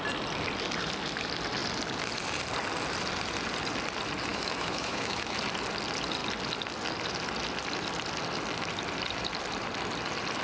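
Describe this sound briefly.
Stuffed tofu, meat-stuffed bitter gourd and eggplant sizzling steadily as they shallow-fry in oil in a frying pan, browning slowly on low heat.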